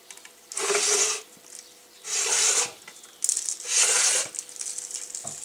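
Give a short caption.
PET plastic bottle being cut into a strip on a homemade bottle cutter.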